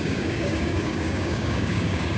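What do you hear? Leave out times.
Freight train's covered hoppers and tank cars rolling steadily past: a continuous rumble of steel wheels on rail, with repeated clicks of the wheels over the rail joints.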